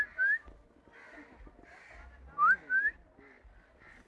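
A clear two-note whistle, each note gliding upward, given twice about two and a half seconds apart over faint background noise.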